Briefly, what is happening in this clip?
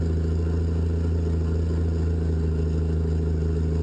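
Cat 627 scraper's diesel engine running loud and steady, heard from the cab right behind the engine.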